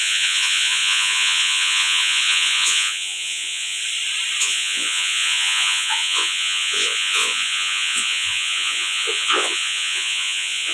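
Pumpkin leaves frying in oil in a metal wok, a steady sizzle, with a metal spatula scraping and clicking against the pan now and then as they are stirred.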